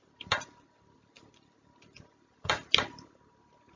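Sharp clicks and crackles from handling and eating fresh tamarind pods: one crack about half a second in, two more close together near three seconds, and faint ticks between.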